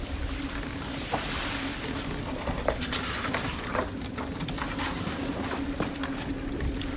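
Paper pages of a hardcover book being turned and flicked by hand: soft rustling and fluttering with many quick crisp clicks, then the book being handled and shut.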